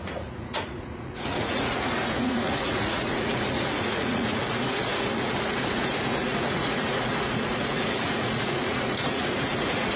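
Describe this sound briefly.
Konica Minolta bizhub 601 copier running a multi-set copy job. It starts quieter with a few clicks.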